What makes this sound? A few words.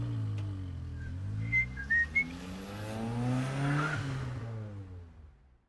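car engine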